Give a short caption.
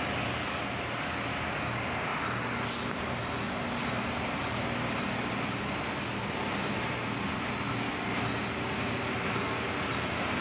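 Filled pillow snack production line machinery running: a steady mechanical noise with a constant high whine.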